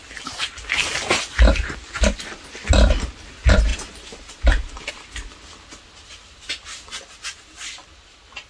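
A heavy backpack being handled and shouldered: about five short thumps with fabric and strap rustling in the first half, then only a few faint small sounds as it settles on the back.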